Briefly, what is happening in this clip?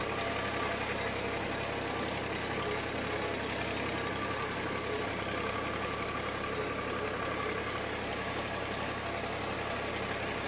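Sonalika DI 750 tractor's diesel engine running steadily while the tractor is driven across a field.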